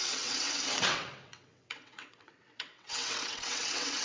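Cordless electric ratchet spinning bolts into the frame to snug down a motorcycle exhaust hanger bracket. It runs in two bursts: one that stops about a second in, and a second that starts about three seconds in, with a few light clicks in the pause between them.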